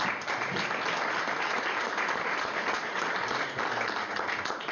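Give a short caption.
Audience applauding, many hands clapping together.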